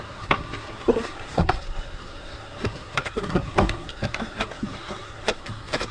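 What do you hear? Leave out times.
Irregular metal clanks and knocks of hand tools and driveshaft parts being worked by hand in a Polaris RZR's centre tunnel.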